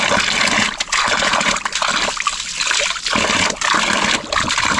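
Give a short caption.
Water pouring steadily from an open plastic pipe, which stops suddenly. A quieter stretch follows with about ten sharp, irregular knocks of a blade chopping herb stems against a wooden block.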